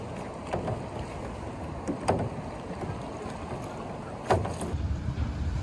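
Kayak paddle blades dipping into sea water, three splashing strokes over a steady wash of water and wind. Near the end a low steady rumble takes over.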